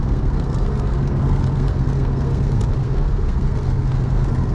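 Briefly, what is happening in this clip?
Car driving on a wet road in the rain: a steady, loud low rumble of engine and tyre noise, with faint scattered ticks above it.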